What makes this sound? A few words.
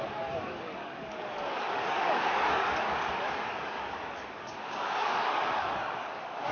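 crowd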